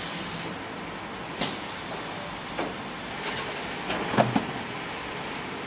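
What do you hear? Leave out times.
Spiral paper core making machine running: a steady mechanical din with a high whine.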